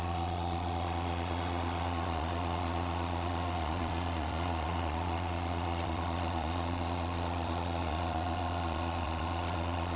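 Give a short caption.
Mobility Dipper 4x4 loader's engine running steadily at a constant speed, heard close up from the operator's seat.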